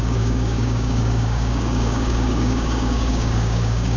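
Tractor engine running steadily and loudly, a constant low drone with no change in speed.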